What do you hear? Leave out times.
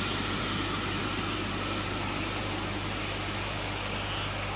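A steam-hauled passenger train, with a diesel locomotive behind the steam engine, running away into the distance, its sound fading slowly. A steady low hum lies underneath throughout.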